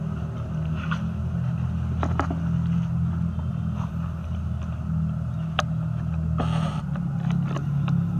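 A steady low hum, with a few faint clicks and a short hiss about six and a half seconds in.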